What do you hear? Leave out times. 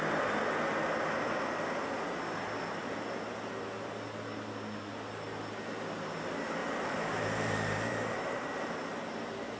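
Dyson Ball Animal 2 upright vacuum cleaner running on carpet with its brush bar engaged: a steady motor whine.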